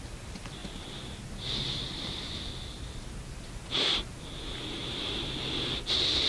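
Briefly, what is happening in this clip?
A person breathing close to the microphone.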